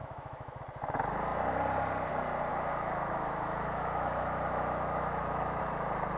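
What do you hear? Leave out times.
Motorcycle engine running quietly at low revs.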